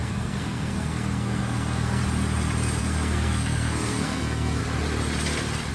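Steady low engine-like hum, as of a motor vehicle running, with no speech over it.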